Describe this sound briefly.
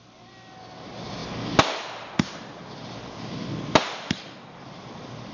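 Fireworks going off: sharp bangs in pairs.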